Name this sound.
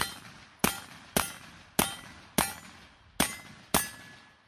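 gunshots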